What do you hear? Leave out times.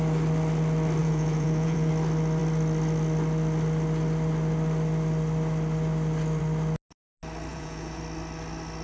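Kartar Hurricane combine harvester's diesel engine and machinery running steadily under load, a loud even hum.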